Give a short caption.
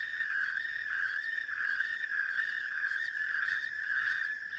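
Chorus of many frogs calling together, a continuous high pulsing trill that holds steady throughout.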